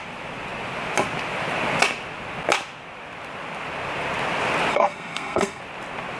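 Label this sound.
axe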